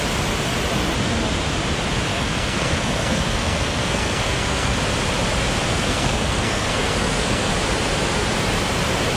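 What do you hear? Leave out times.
Mountain stream rushing over boulders at the foot of a waterfall: a loud, steady wash of white water.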